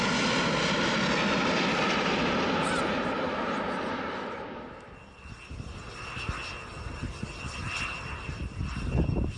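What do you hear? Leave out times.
Two Airbus A340 airliners and smaller escorting aircraft making a low formation flyover.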